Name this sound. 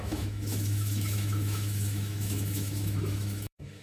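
dishes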